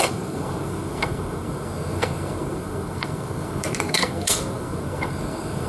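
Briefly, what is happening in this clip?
Light metallic clicks and taps of a tuna can and its pressed-in lid as the oil is drained into a frying pan.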